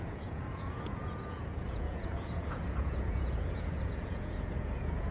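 Birds calling outdoors, with many short, quick chirps and a few longer calls, over a steady low rumble.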